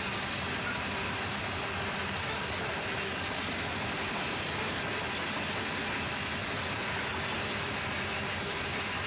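Coal hopper cars of a freight train rolling steadily through a level crossing, steel wheels running over the rails and crossing.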